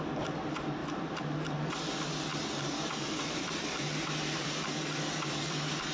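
Closed-cell spray foam hissing out of a Froth-Pak spray gun, the full hiss starting about one and a half seconds in. Under it runs a steady ticking of about three to four ticks a second.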